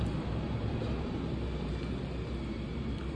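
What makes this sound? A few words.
traffic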